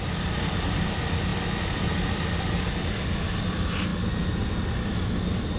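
Wire wheel brush spinning on a drill, scrubbing the old gasket residue off the pump's mounting flange to leave a smooth surface for the new gasket. It runs with a steady whine over a continuous low rumble, with a single sharp click about four seconds in.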